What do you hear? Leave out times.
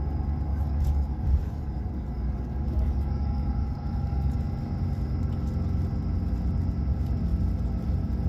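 Steady low rumble of a road vehicle heard from inside its cabin while driving: engine and road noise.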